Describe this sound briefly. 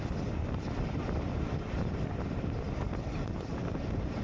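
BR Standard Class 4 tank steam locomotive 80136 running along the line, heard from aboard the moving train as a steady loud rumble, with heavy wind buffeting the microphone.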